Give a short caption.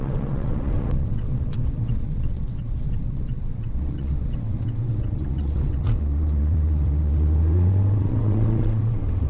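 Cabin noise of a 2017 Mazda MX-5 with its 2.0-litre four-cylinder, on the move: a steady low rumble from the road and the stiff suspension, with a few sharp knocks over bumps.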